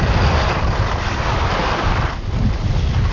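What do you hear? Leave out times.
Wind buffeting the microphone during a ski descent, a heavy low rumble, under the hiss of skis on snow that swells and fades in repeated surges, one with each turn.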